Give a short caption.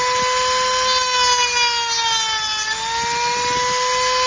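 Hand-held rotary tool with a cut-off disc grinding through a metal ring: a steady whine over a grinding hiss.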